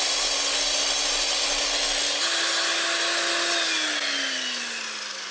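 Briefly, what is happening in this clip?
Electric 9-inch concrete cut-off saw with a diamond blade cutting dry through a red clay brick: a steady motor hum under a grinding hiss.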